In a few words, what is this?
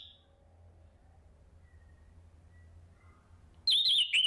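thrush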